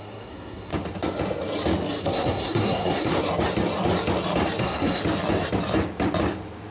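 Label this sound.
spoon on pan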